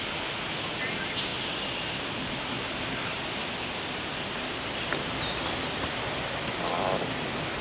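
Steady outdoor background noise, an even hiss, with a few faint high bird chirps.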